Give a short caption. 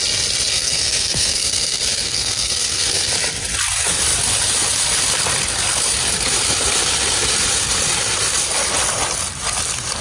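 Hot frying pan sizzling steadily over a campfire.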